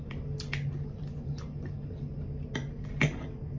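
Metal spoon and fork clicking against a ceramic bowl while scooping food: a handful of sharp clicks, the loudest near the end, over a steady low hum.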